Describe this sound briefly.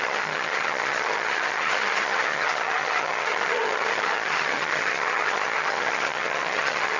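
Audience applauding steadily, without a break.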